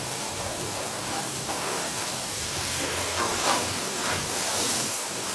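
Burgers and sausages sizzling on a gas grill: a steady hiss.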